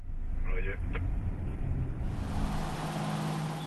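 Engine and road rumble inside a moving vehicle's cabin, with a brief voice and a click about a second in. A little past halfway it changes to a steady hiss over a low engine hum.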